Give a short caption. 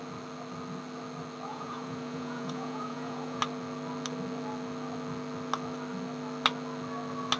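Steady electrical hum with several faint, sharp clicks scattered through it.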